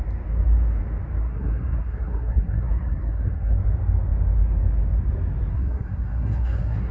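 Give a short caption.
Handling noise inside a Jeep Wrangler's cabin: a steady low rumble.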